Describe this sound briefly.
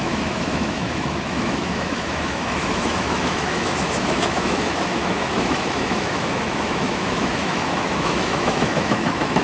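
Lead Florida East Coast ES44C4 diesel locomotive's air horn.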